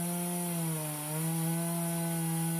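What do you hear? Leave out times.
Vintage Jonsered 930 two-stroke chainsaw running at high revs while cutting through firewood logs, the engine pitch sagging slightly at times under load.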